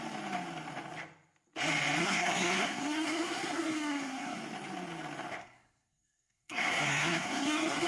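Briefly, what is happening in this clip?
Electric mixer grinder (mixie) with a stainless-steel jar grinding a thick mix of roasted chickpea powder, sugar, cocoa and oil. It runs in three stretches with two brief stops between, and its motor pitch rises and falls several times within the runs as the thick mix loads it.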